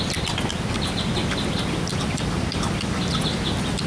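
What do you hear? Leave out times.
Chewing of crisp star fruit close to the microphone: irregular crunches and mouth clicks.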